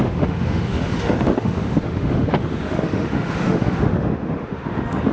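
Wind buffeting the microphone: a loud, rough, continuous rumble.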